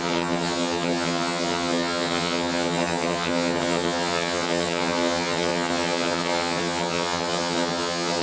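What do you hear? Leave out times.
Athirapally Falls, a large waterfall in heavy flow: a loud, steady rush of falling water.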